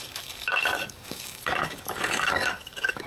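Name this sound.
rocks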